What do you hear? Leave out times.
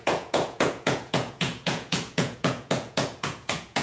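A stiff brush scrubbing and scraping over sheets of hanji paper laid on charcoal, in irregular strokes.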